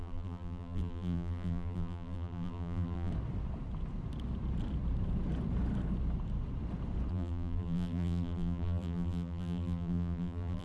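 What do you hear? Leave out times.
Car driving along: a steady low rumble of engine and tyres on the road, with wind buffeting the microphone, swelling slightly now and then.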